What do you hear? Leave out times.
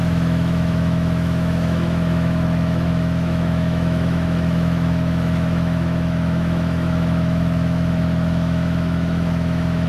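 Crane truck's engine running to power the Terex Telelect C5050 crane's lift.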